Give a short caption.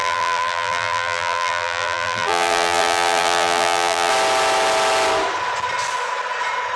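Diesel locomotive's multi-chime air horn blowing a series of blasts, each a chord of several notes.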